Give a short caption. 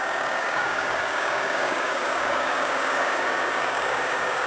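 2009 BMW 323i's 2.5-litre inline-six engine idling steadily, heard up close under the open hood.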